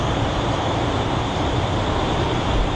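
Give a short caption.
Four-engine Airbus A340 airliner's jet engines at takeoff thrust through the takeoff roll: a steady rumble with wavering engine tones.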